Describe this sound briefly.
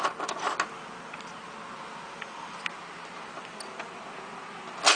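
A plastic children's pop-up activity toy being worked by hand: two runs of rapid clicking and rattling as its buttons and twist dial are operated.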